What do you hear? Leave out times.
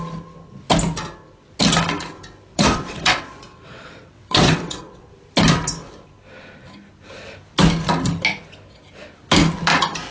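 A road bike's front end bounced repeatedly on the floor to mimic riding over bumps.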